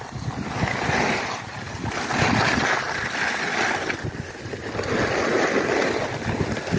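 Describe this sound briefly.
Skis scraping over packed snow during a downhill run, with wind buffeting the microphone; the noise rises and falls in irregular surges.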